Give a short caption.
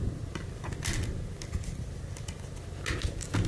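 Scattered light clicks and taps of a Blu-ray disc and its clear plastic tray being handled.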